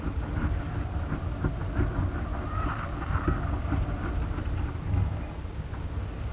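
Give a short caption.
Low, muffled rumble with scattered small knocks and rattles, picked up by the camera riding in a high-altitude weather balloon's swaying payload box.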